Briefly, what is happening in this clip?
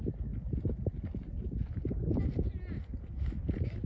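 Footsteps crunching irregularly on a dirt and gravel trail, with a low rumble of wind on the microphone and faint voices of people nearby.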